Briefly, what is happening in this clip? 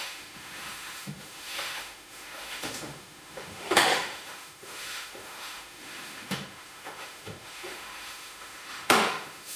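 Wet mop being pushed back and forth over a tiled floor.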